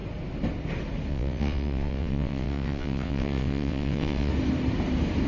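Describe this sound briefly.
Departing TER 200 train rolling past at low speed, pushed by a BB 26000 (Sybic) electric locomotive.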